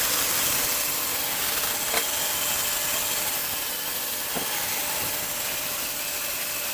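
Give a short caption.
Lego Mindstorms NXT motors turning two plastic-geared Lego Technic turntables, a steady mechanical whirr of motor and gear train, heard at double speed.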